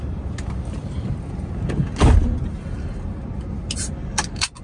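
Chevy 1500 pickup idling, heard from inside the stopped cab as a steady low rumble. There is one loud thump about two seconds in and a few light clicks near the end.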